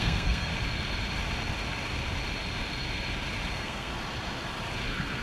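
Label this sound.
airplane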